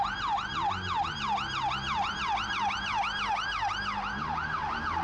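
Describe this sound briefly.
Metropolitan Police Vauxhall Vivaro van's siren on an emergency run. It gives one slow wail rising and falling.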